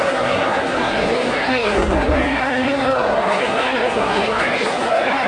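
Many people talking at once in a large hall, a continuous babble of overlapping, indistinct voices. A brief low bump comes about two seconds in.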